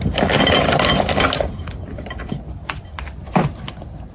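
Nuts in the shell rattling and rustling in a bowl as a gray squirrel pulls one out, followed by a few scattered sharp clicks, the loudest a little before the end.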